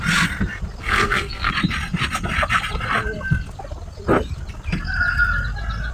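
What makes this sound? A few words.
floor cleaning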